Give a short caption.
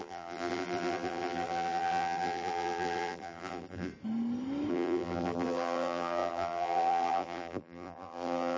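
Lamborghini Aventador SVJ's naturally aspirated V12 through a Valvetronic Designs equal-length titanium race exhaust.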